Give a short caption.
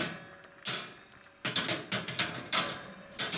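Wire oven racks being slid along their metal runners and handled, with repeated metallic clanks, rattles and scraping.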